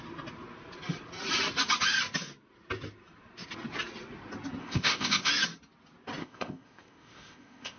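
Rough rubbing against a wooden workpiece, in two rasping bursts of about a second each, followed by a few light knocks.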